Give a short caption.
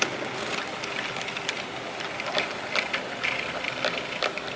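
HO scale model train rolling along the track.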